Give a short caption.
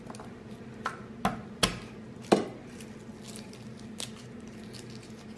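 Garlic cloves being broken off the bulb and peeled by hand on a plastic cutting board: scattered taps and clicks of cloves and fingers on the board.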